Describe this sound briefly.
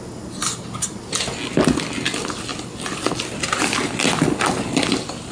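Spatula folding and scraping thick castella batter in a glass bowl.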